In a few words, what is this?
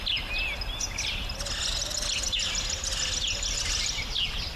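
bird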